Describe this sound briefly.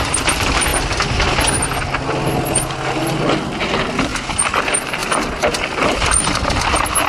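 Mountain bike riding fast down a rocky trail: knobby tyres crunching and rolling over rock and dirt, with frequent knocks and rattles from the bike as it hits bumps, and wind rushing across the microphone.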